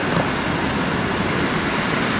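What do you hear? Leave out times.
Steady, even rushing noise with no distinct events and no pitched tone.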